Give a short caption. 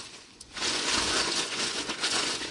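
Irregular rustling and crinkling of handled material, such as plastic sacking and cloth.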